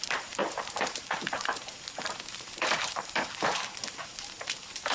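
Scattered light clicks and knocks at an irregular pace, a few a second, in a small room.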